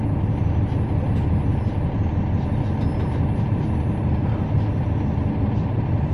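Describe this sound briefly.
Cummins ISL9 diesel engine of a 2011 NABI 40-foot transit bus heard from inside the bus: a steady low drone.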